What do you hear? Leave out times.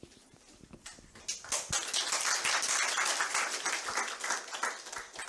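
Audience applauding.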